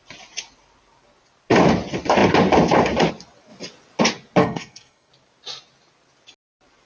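A white-tailed deer crashing into the side of a parked Chevrolet Silverado pickup: a loud cluster of thuds and knocks about one and a half seconds in, then two more sharp knocks a couple of seconds later.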